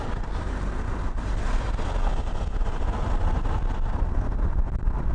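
Steady low rumble of a car being driven, road and wind noise heard from inside the car.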